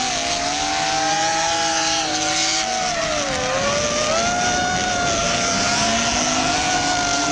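Steady high-pitched whine of an FPV racing drone's motors and propellers, wavering in pitch with the throttle. Under it, drift cars' engines rev up and down hard.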